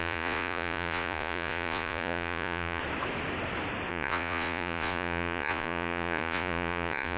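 Footsteps wading through shallow water over a coral reef flat, with a steady hiss underneath. A few sharp splashes stand out in the second half.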